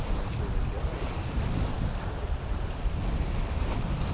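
Strong wind buffeting the microphone, over choppy waves splashing against the large rocks of a jetty. Loud and steady.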